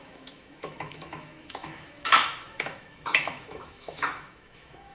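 Wooden spatula stirring chopped tomatoes into onion paste and oil in a steel kadhai: a series of short scrapes and knocks against the pan, the loudest about two seconds in.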